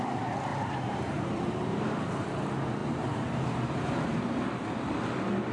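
Several Brisca F1 stock cars' V8 engines running together as the pack circles the track, a loud steady drone of mixed engine notes.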